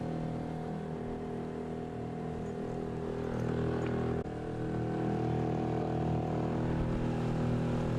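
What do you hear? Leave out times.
Outboard motor of a small aluminium boat running steadily at cruising speed.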